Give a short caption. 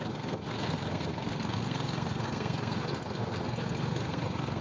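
Motorcycle engine running steadily while riding, heard from the rider's seat with wind noise on the microphone.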